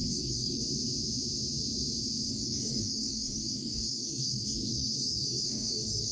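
A steady, high-pitched insect chorus drones without a break, over a low rumbling haze.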